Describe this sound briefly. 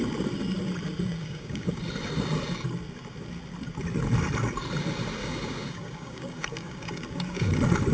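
A scuba diver's breathing through the regulator, heard through the underwater camera housing.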